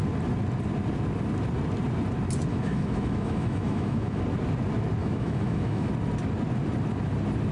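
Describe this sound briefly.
Steady cabin noise inside an Airbus A350-900 airliner on approach: an even, deep rumble of engine and airflow. A faint steady whine runs through it, with a few brief clicks.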